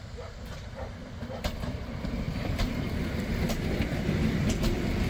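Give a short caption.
A pair of coupled Romanian diesel railcars passing close by. Evenly spaced clicks of wheels over rail joints come first as it approaches.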